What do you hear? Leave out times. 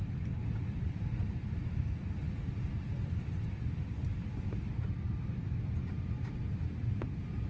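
Steady cabin noise inside a Boeing 787 airliner on final approach: a low rumble of engines and airflow, with faint thin tones and a few scattered small clicks.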